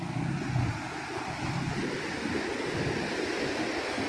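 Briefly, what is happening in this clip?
Canal water rushing through an open sluice gate: a loud, steady rush of turbulent water.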